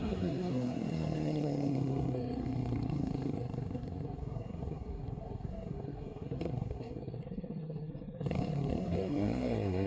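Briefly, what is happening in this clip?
Dirt bike engine heard from on the bike, revving up and down as it is ridden, its pitch rising and falling again and again through throttle changes.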